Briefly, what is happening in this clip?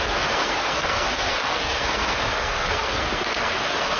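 Shallow river running over stones: a steady rushing hiss, with a few soft knocks now and then.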